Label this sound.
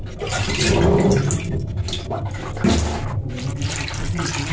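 pouring water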